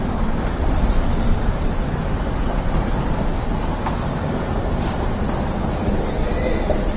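Steady low outdoor rumble of background noise with no speech, and a few faint, short, high chirps.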